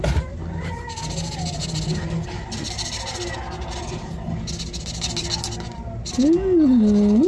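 Felt-tip marker scratching across paper in a few short colouring strokes. Near the end a drawn-out vocal sound, wavering up and down in pitch, is the loudest thing.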